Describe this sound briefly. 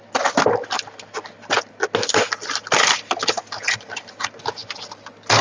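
Trading card packaging being torn open and crinkled by hand.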